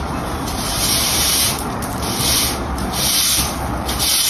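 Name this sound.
broom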